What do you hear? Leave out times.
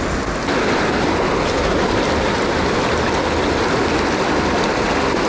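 Shallow river current running over rocks and riffles, a steady rush of water.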